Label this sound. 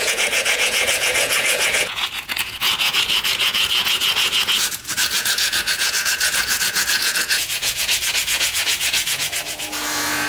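file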